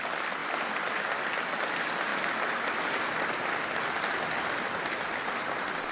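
Audience in a hall applauding, many hands clapping steadily, starting suddenly and easing a little near the end.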